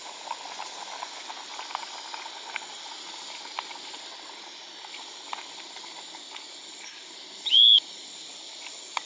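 Gas canister camp stove burner hissing steadily under a pot of pasta water, with small ticks from the pot. About seven and a half seconds in comes a brief, loud, high squeal as the pot is handled.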